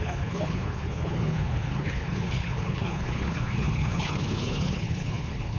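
Small commuter motorcycle engine running at low speed, a steady low rumble with background voices.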